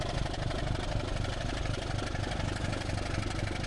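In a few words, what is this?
diesel locomotive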